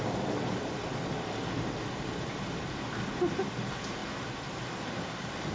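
Steady monsoon rain falling, with a brief short sound about halfway through.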